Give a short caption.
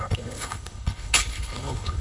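A man cutting cassava stalks with a knife and moving through dry stalks: irregular sharp snaps and knocks, over a low rumble of wind on the microphone.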